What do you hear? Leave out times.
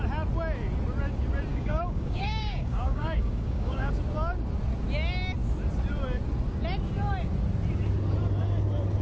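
Steady drone of a small jump plane's engine and propeller heard from inside the cabin during the climb, with indistinct voices raised over it.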